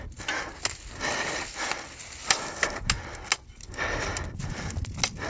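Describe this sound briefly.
Mountain bike riding over a leaf-covered dirt trail: tyres crunching and rustling through dry fallen leaves, with frequent clicks and rattles from the bike over bumps.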